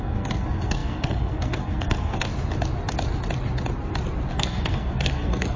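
130-gram juggling balls smacking into the hands in a quick, fairly even run of catches, about three to four a second, as five balls are juggled in a shower pattern, over a steady low background rumble.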